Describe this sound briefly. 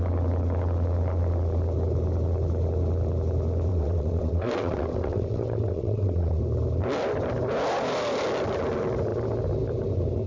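2002 Chevrolet Camaro's exhaust idling with a deep, steady drone, just after the engine has been started.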